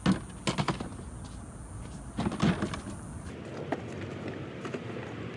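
A few sharp plastic knocks and clunks from a child's ride-on toy car as the boy handles the trash grabber in it and climbs into the seat; the loudest knock comes about two and a half seconds in.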